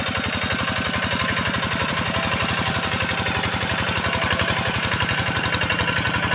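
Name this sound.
hand tractor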